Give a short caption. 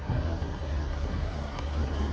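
Class 150 Sprinter diesel multiple unit pulling slowly into the platform: a steady low diesel rumble, with faint thin high squeals from the wheels and brakes now and then as it slows.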